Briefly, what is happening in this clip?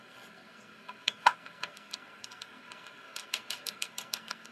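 Sharp metal-on-metal clicks from fitting the motorcycle's front axle through the fork slider and wheel hub.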